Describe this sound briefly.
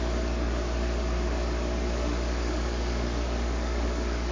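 ANCA CNC tool grinder grinding a solid carbide end mill under coolant spray: a steady machine drone with several held tones, a low hum and an even spray hiss.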